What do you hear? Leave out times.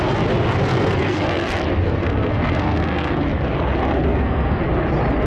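Jet noise from a Mitsubishi F-2 fighter's single F110 turbofan engine in flight, a loud steady roar that holds throughout.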